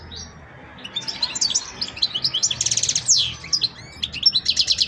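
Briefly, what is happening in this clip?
A European goldfinch singing.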